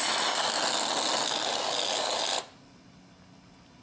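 Aerosol whipped-cream can spraying: a loud hiss that lasts about two and a half seconds and then cuts off.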